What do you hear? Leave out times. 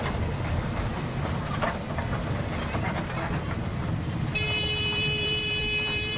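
Toy train running with a steady low rumble.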